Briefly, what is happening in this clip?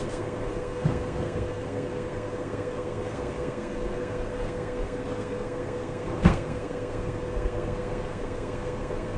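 A steady hum with a constant tone. A few scattered knocks and clunks sound over it.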